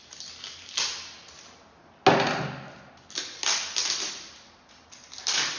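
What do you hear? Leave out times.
Ceiling fan blades and their cardboard and plastic packaging being handled.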